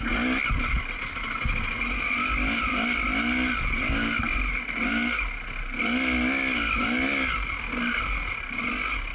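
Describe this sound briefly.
Dirt bike engine being ridden hard, its pitch rising and falling again and again as the throttle is worked and gears change.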